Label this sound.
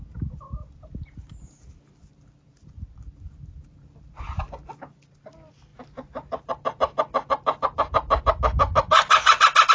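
chicken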